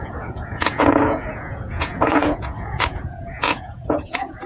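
Small metal nitro-engine parts clicking and knocking as they are handled and set down on a wooden table: a series of sharp, irregular clicks, the loudest about two seconds in.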